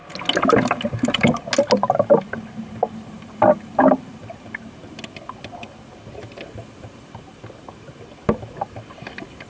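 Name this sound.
water splashing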